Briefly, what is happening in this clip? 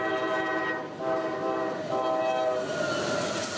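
Steam locomotive whistle blowing a series of blasts over hissing steam.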